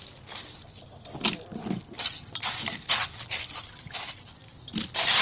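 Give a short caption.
Hands rummaging through crushed ice in a stainless steel bowl, the ice crunching and clinking against the metal.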